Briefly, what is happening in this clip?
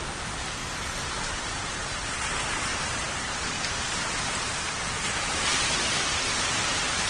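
Steady outdoor background hiss with no clear bird call.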